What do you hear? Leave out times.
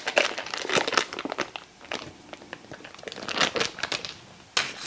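Foil wrapper of a block of cream cheese being peeled open and crinkled, an irregular run of crackles.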